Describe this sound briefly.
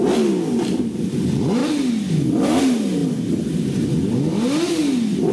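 Four stationary superbikes, a Yamaha R1, Honda CBR1000RR-R Fireblade and BMW S1000RR among them, all inline-fours, revved at the same time: many engines rising and falling over each other.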